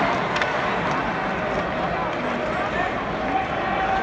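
Steady murmur of a large crowd in an ice hockey arena during play, with indistinct voices from nearby fans and a few faint clicks.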